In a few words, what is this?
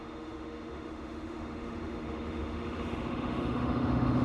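diesel locomotive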